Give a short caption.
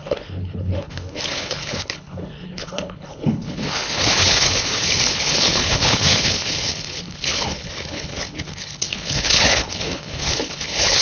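Hard, dry crunching as buckwheat chunks are bitten and chewed, with the plastic bag around the block crinkling.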